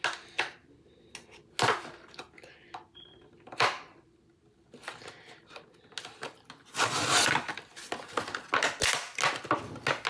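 Barbie doll box of cardboard and plastic being wrestled open by hand: scattered clicks and snaps, a short burst of tearing and crinkling about two-thirds through, then a quick run of clicks and snaps near the end.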